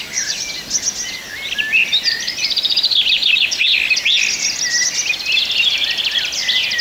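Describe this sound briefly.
Songbirds singing, a dense, unbroken stream of quick high chirps and trills.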